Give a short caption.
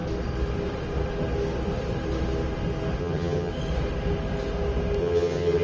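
Interior sound of an SMRT C751B metro train running between stations.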